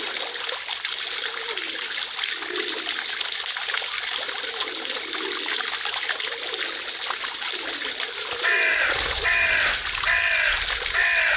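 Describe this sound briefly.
Small fountain jet splashing steadily into its basin.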